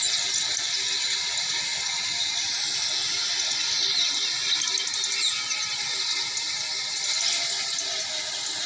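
A steady hiss, with a few faint short high chirps about three and a half to five and a half seconds in.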